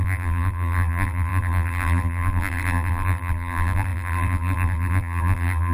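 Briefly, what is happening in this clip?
Mountain bike riding down a rocky dirt trail, heard through a camera mounted on the bike: a steady deep rumble of wind and tyres on dirt and rock, with the odd sharp knock as the bike hits rocks.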